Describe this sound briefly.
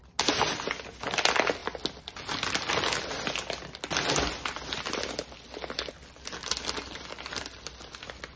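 Thin plastic grocery bags and plastic food packaging rustling and crinkling in irregular bursts as groceries are pulled out of them by hand.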